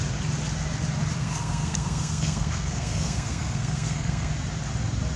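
Steady outdoor background noise: an even low rumble with hiss.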